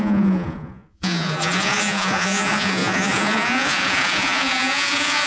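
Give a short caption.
Turbocharged Toyota 4A-GE 1.6 L four-cylinder in a Suzuki Samurai, revving up and down.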